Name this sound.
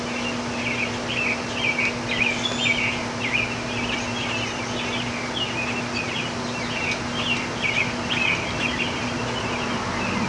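bird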